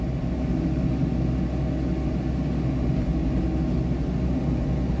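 Komatsu PC78US mini excavator's diesel engine running steadily, heard from inside the cab, as the bucket digs into the soil.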